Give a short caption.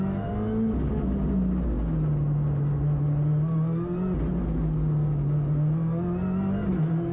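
Ford Fiesta R5 rally car's turbocharged four-cylinder engine at full stage pace, heard from inside the cabin. The revs climb and drop again and again through quick gear changes.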